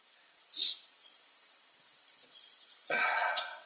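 A beer bottle cap being opened, with a short sharp hiss of escaping gas about a second in. Near the end comes a brief wordless vocal sound from the man.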